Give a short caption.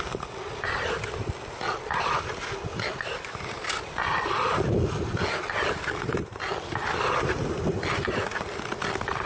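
Long-distance ice skates on clear lake ice.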